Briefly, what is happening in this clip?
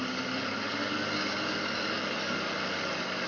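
Polaris Sportsman 570 ATV's single-cylinder engine running under way at a steady cruise on pavement.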